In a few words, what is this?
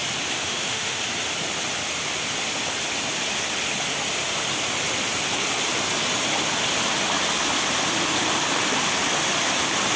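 stream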